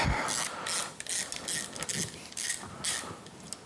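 Hand socket ratchet clicking in several short runs as it backs out the bolts holding an outboard's water pump housing, after a brief low thump near the start.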